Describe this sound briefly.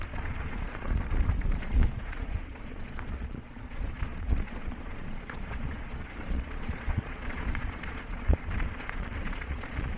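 Mountain bike riding down rooty, rocky forest singletrack, heard on a ride-mounted camera: a continuous rumble of wind and tyre noise on the microphone, with scattered sharp clicks and rattles as the bike goes over roots and rocks.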